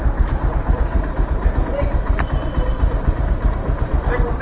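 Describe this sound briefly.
Bajaj Pulsar 220F's single-cylinder engine idling steadily.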